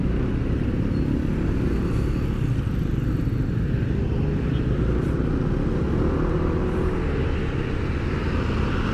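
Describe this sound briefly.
Steady low rumble of a vehicle moving along a road, with the microphone buffeted throughout.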